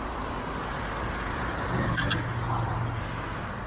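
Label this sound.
tram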